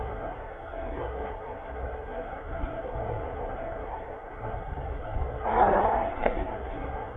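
Steady wind on the microphone and small waves lapping at the shoreline, with a short loud rushing sound about five and a half seconds in as an arm swings close past the camera, followed by a brief sharp click.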